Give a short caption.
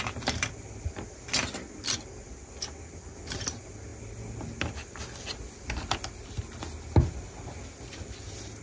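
Lego plastic pieces being handled and built.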